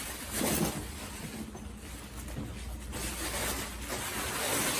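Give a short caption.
Plastic bubble wrap rustling and crinkling as it is pulled off a saxophone case, with uneven crackles coming and going.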